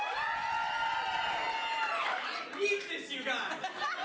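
A voice holding one long, high, steady note for about two seconds, sung or drawn out, followed by shorter broken vocal sounds, with light audience chuckling.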